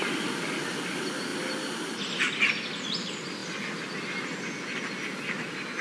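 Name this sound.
river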